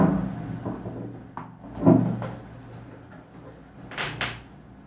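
Handling knocks at a soldering bench: a few soft knocks, a louder dull thump about two seconds in, and two sharp clicks in quick succession about four seconds in, as wires, a switch and a soldering iron are handled around a metal helping-hands clamp.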